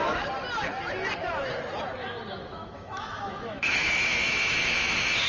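Gym scoreboard buzzer sounding one loud, steady blast about three and a half seconds in, lasting about two seconds, after a stretch of crowd chatter and voices.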